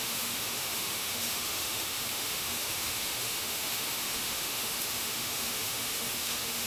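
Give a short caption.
Steady rain falling, an even hiss.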